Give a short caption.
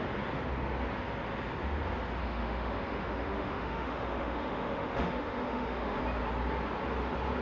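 Outdoor street ambience: steady traffic noise.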